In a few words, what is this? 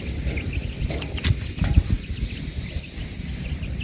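animal calls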